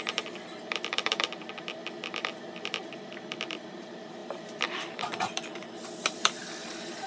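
Silicone spatula tapping and scraping against a glass baking dish while spreading thick, freshly cooked corn and coconut pudding, in several short runs of quick clicks. A steady low hum runs underneath.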